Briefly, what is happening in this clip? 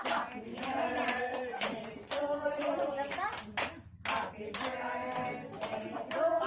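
A group of people clapping their hands in a steady rhythm while singing together.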